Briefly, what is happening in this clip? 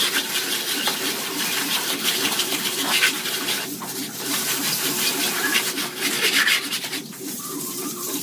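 Steel mason's trowel scraping and spreading cement mortar along the top of a concrete hollow-block wall, in quick repeated strokes broken by short pauses.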